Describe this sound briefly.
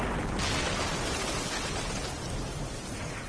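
Building collapsing in an earthquake: a loud, continuous rumbling roar with crashing debris.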